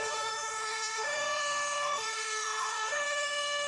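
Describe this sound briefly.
Several emergency-vehicle sirens sounding together as a convoy passes: German two-tone Martinshorns stepping between two pitches, overlapped by wailing sirens that sweep up and down.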